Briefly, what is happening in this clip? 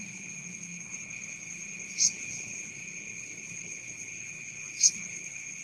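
Night insects chirring steadily at two high pitches.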